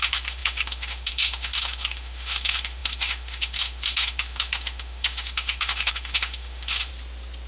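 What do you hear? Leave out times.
Typing on a computer keyboard: an irregular patter of key clicks in quick runs and short pauses, over a steady low hum.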